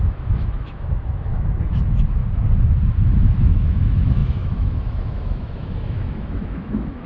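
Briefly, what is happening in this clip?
Wind buffeting the action camera's microphone in flight on a tandem paraglider.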